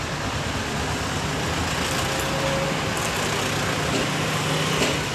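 Steady low background rumble, with a few faint clicks.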